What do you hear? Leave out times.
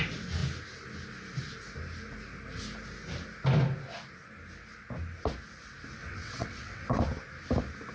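Scattered knocks and taps from items being handled around a bathroom washbasin.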